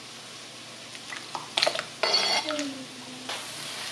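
Chopped kielbasa pieces pushed off a plastic cutting board into broth in a ceramic slow-cooker crock: a few faint clicks, then a short scraping, splashing burst about two seconds in.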